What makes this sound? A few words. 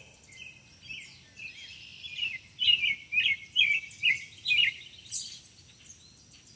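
bird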